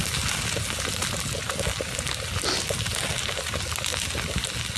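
Wood campfire crackling with scattered sharp pops over a steady hiss, as steaks sizzle on top of the burning logs.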